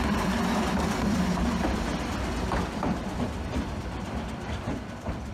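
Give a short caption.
1928-built Hankai Tramway car No. 166 passing close by on its track.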